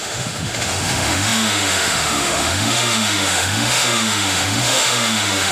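Honda CB Shine's 125 cc single-cylinder four-stroke engine being revved in quick throttle blips, about one a second, each one a rise and fall in pitch, after about a second and a half of idle. It runs smoothly with no abnormal noise, which the mechanic takes as a sign that the engine noise is cured now that oil is reaching the top end properly.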